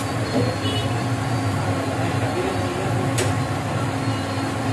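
Steady low mechanical hum, with a couple of faint sharp clicks.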